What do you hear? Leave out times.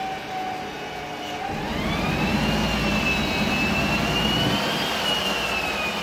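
Voith DIWA 864.3 automatic gearbox of a 2007 MAN Lion's Classic CNG bus whining, with the MAN E2876 gas engine running underneath.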